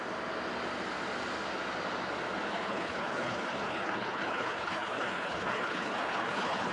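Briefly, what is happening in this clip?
Big four-wheel-drive farm tractors' diesel engines running steadily under load while pulling tillage tools through the field.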